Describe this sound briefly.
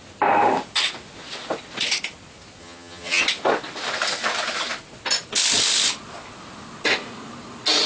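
A stainless steel saucepan and its lid being handled on a gas stove.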